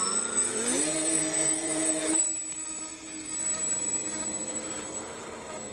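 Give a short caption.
Twin electric brushless motors of a homemade RC plane, driving pusher propellers, whining in flight.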